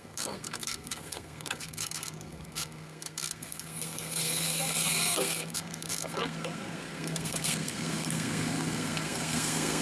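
Cordless drill running in a burst of about a second near the middle, driving a small screw into a wooden gate post, among light clicks and clinks of screws and mounting parts being handled.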